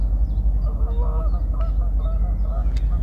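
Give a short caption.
A flock of geese honking, many short calls overlapping without a break.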